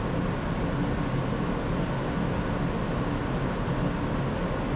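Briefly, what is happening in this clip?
Steady noise inside a New York City Subway E train car.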